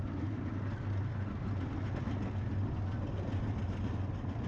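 Engine of a small utility vehicle running steadily while it drives along, a constant low hum.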